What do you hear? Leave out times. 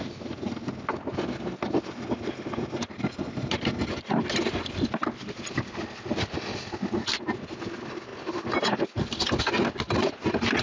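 Busy clatter of knocks, clinks and scrapes from tools and debris being handled and cleared, with sharp irregular impacts throughout.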